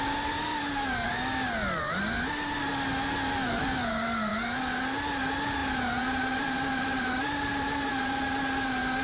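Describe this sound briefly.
FPV racing quadcopter's motors and propellers whining loudly and steadily, picked up by the camera on the drone itself.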